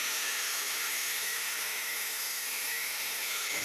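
A handheld power tool running steadily with a high, hissing whir while glaziers fit aluminium-framed glass windows.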